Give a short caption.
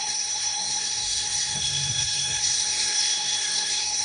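Air tool spinning a wire cup brush, scrubbing thick oily sludge off an engine valve cover: a steady high-pitched whine that holds one pitch throughout.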